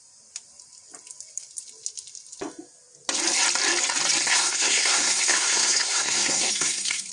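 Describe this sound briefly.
Garlic, onion and spices sizzling in hot oil in an aluminium kadai.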